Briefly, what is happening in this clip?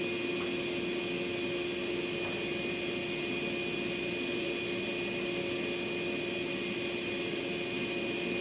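Steady machine whir from a running electric motor, unchanging in level, with a low hum and a thin high whine held at a constant pitch.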